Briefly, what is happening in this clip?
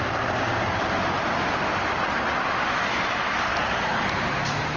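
Diesel engines of front-loading garbage trucks running and pulling away, the engine note rising and falling as they accelerate past, over steady road traffic noise. A brief air-brake hiss is heard late on.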